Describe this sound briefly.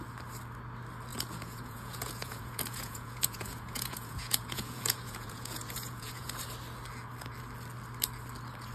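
Trading cards handled by gloved hands: light irregular clicks and scrapes of card stock sliding and tapping against other cards, with a few sharper clicks, over a steady low hum.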